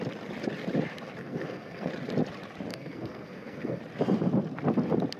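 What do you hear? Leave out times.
Mountain bike running fast down a dirt trail: wind buffeting the microphone.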